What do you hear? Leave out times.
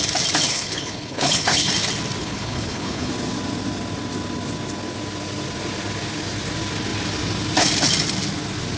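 Industrial lockstitch sewing machine stitching a fabric strip, running in several short spurts over the steady hum of its motor.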